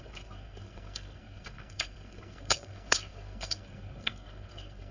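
Close-up chewing and wet mouth clicks of a person eating fried fish, with two sharper smacks near the middle, over a steady low hum.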